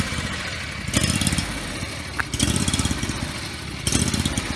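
Ferris IS600Z zero-turn mower engine idling unevenly, rising and falling about every second and a half. The rough idle is part of the mower's ongoing engine problems.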